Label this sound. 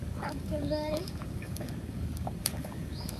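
bird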